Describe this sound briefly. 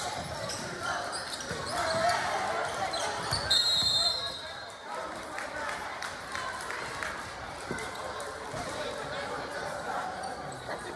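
Basketball game in a large gym: a ball bouncing on the hardwood floor amid indistinct voices of players and spectators, echoing in the hall.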